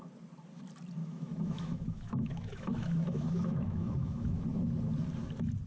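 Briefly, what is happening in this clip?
A solo canoe being paddled: paddle strokes in the water and water moving along the wooden hull, with the odd knock, picked up by a camera fixed to the canoe, unevenly loud with brief lulls.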